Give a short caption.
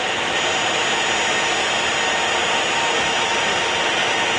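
Jet aircraft engines running, a steady whine over a loud rush.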